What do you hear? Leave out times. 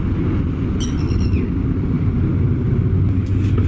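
A steady low rumble of a motor running nearby.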